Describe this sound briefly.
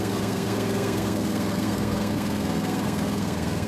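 A small boat's motor running steadily at a constant speed.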